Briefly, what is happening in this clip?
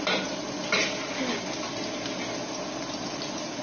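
Metal spatula scraping and knocking against a steel wok in quick, uneven strokes.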